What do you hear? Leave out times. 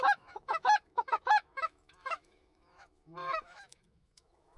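Canada geese honking, a rapid series of short honks and clucks.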